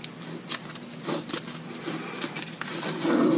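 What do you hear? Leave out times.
Protective paper being peeled by hand off a thin laser-cut styrene panel.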